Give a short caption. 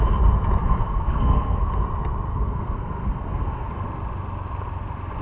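Motorcycle on the move at road speed.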